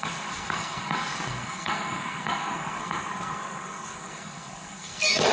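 A tennis ball bounced on a hard court, about six bounces roughly half a second apart, then a sudden much louder noisy crackle near the end.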